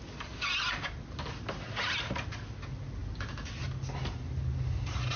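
Metal spatula scraping leftover blended screen-printing ink off the screen mesh, a few short scrapes, over a low steady hum.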